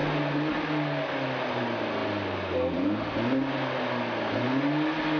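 Hyundai Genesis Coupe 2.0T's turbocharged four-cylinder engine through its stock exhaust, revved from idle three times, the pitch climbing and falling back with each rev, the first one longest.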